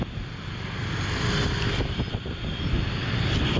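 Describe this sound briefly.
Road traffic dominated by motorbike engines: a steady low rumble with a haze of engine and tyre noise.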